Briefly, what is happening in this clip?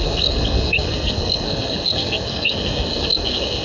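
Night chorus of crickets.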